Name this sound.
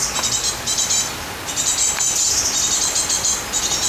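insect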